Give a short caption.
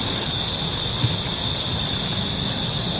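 Crickets chirring steadily in the evening background.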